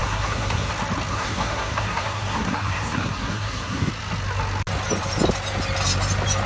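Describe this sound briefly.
Heavy diesel earthmoving machine engine running steadily, with a few metallic clanks.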